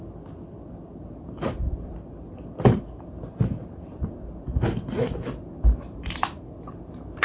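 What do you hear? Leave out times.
A cardboard shipping box being opened: a utility knife slitting the packing tape, and the cardboard flaps scraping and crackling as they are pried up. The noises come in irregular sharp crackles and scrapes.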